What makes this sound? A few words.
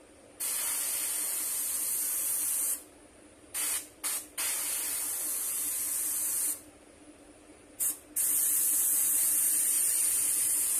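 airbrush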